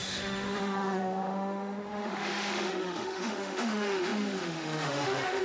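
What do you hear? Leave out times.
Rally cars driven hard through bends one after another: their turbocharged four-cylinder R5 engines rev up and drop back over and over as they shift through the gears.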